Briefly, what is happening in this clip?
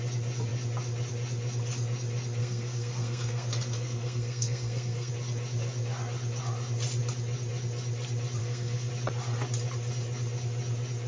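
Close-up eating sounds of a man chewing and picking apart roast chicken with his fingers.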